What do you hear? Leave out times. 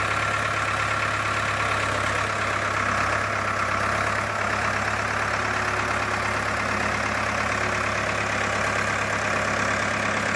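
Ford 5000 farm tractor's engine running steadily as the tractor is driven slowly.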